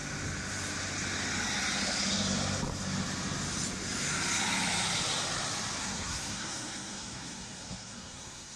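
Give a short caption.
Class 156 diesel multiple unit pulling away from the platform.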